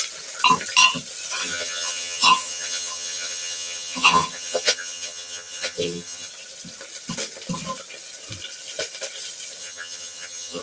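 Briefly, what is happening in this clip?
Metal spoon stirring food frying in an open aluminium pressure cooker: the spoon clinks and scrapes against the pot over a sizzle.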